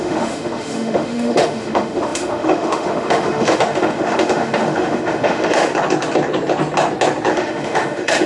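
A mounting screw being turned in by hand into a plastic kayak deck: irregular clicks and scrapes from the tool and screw, the loudest about five seconds in.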